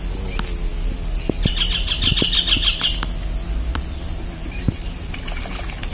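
A bird calling in a fast series of high repeated notes, starting about one and a half seconds in and lasting about a second and a half, with a few sharp clicks scattered through.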